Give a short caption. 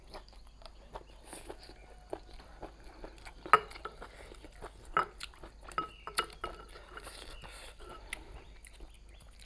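Close-up eating sounds: chewing and crunching on stir-fried chilli peppers with rice, with wooden chopsticks clicking and scraping against porcelain bowls. There are sharp clicks throughout.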